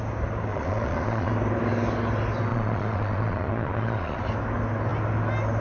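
Steady low rumble of an outdoor field recording, with faint voices.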